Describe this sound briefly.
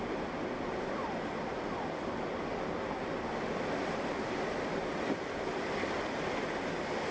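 Tornado wind and heavy rain making a loud, steady rushing noise.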